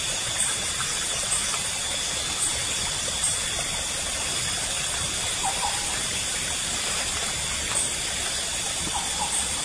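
Outdoor background ambience: a steady hiss, with faint short high-pitched chirps about once a second and a few faint lower calls.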